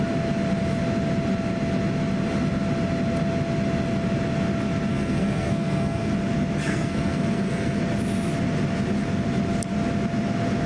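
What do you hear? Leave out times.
Steady cabin noise inside a Boeing 787-10 in its climb: the engines and rushing air make an even rumble.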